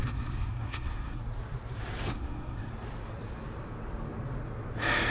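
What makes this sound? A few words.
breathing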